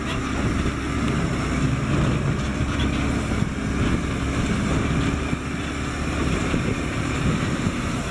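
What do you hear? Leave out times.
Diesel engine of a wheel loader running under load as its bucket shoves over a cinder-block wall, its pitch and level rising and falling with the work. A few sharp knocks of blocks crashing stand out.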